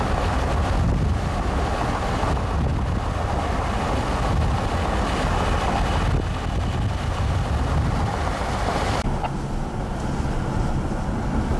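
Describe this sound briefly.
Wind gusting and rushing over the microphone.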